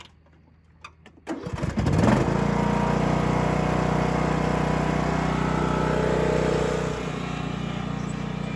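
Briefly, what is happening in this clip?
A few light clicks and knocks.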